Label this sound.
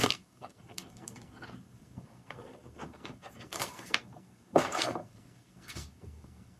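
rustling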